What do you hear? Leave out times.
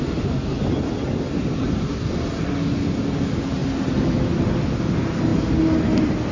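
KAI KT-1B Woongbi single-engine turboprop trainers flying overhead in an aerobatic display: a steady, deep engine and propeller drone.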